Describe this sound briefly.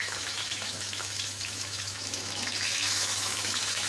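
Beef steak searing in hot ghee in a pan.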